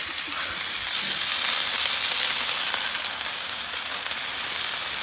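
80/20 ground beef smash burger patties sizzling steadily on the hot ceramic-coated non-stick top of a Pit Boss Ultimate Griddle, as they are pressed flat under parchment paper.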